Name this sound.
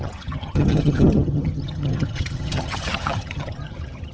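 wind noise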